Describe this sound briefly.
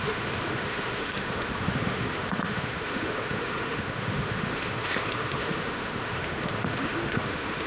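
Wood campfire crackling with a few sharp pops.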